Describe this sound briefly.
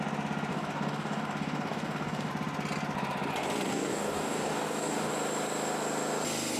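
Wood-Mizer LX55 band sawmill running: its gasoline engine runs steadily while the band blade cuts lengthwise through a log. The engine hum shifts abruptly in pitch a few times.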